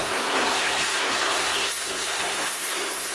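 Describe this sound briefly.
Gas cutting torch hissing steadily as its jet cuts a hole through metal plate.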